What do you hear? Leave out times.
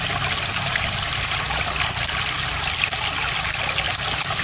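River water flowing steadily, with a few faint crackles from a small wood fire.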